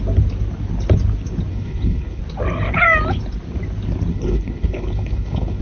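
A Turkish Angora cat meows once, a short call about three seconds in, over faint room hum. A faint click comes about a second in.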